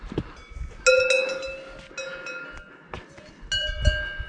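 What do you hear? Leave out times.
Cowbells on grazing cows clanking as the cows walk. After soft scattered clicks and steps on leaf litter.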